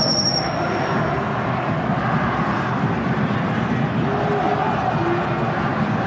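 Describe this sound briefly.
Football stadium crowd noise: a dense, continuous roar of many voices from the stands.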